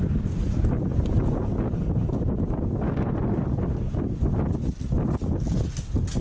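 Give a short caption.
Wind buffeting the camera microphone.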